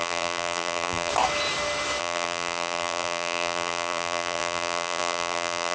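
Steady faint electrical hum with a couple of thin steady tones, and one sharp clack of metal scissors about a second in.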